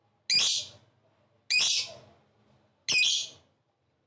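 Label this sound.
lovebird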